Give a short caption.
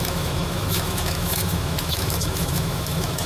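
Knitting needles clicking and tapping faintly and irregularly as stitches are worked, over a low steady hum.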